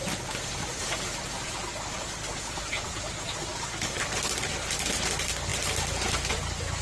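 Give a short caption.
Doves cooing, with scattered sharp clicks and knocks over it.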